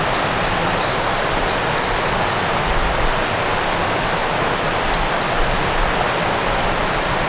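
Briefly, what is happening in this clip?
A river flowing over rocks: a steady rush of water.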